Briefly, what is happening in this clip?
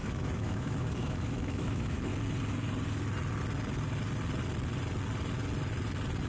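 Small engine of a katinting outrigger boat running steadily under way.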